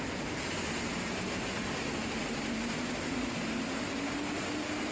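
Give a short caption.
A rubber-tyred Montreal Metro train pulls out of the station. Its electric motors give a rising whine as it accelerates, over a steady rush of running noise.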